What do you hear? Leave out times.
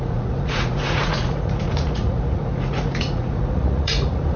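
Close-up eating sounds: a fork scraping and tapping on a plate and food being chewed in short scrapes and squishes.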